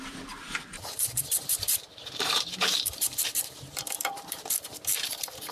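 Ratchet with a 13 mm socket clicking in short irregular runs as the bolts of an automatic transmission's oil pan are loosened.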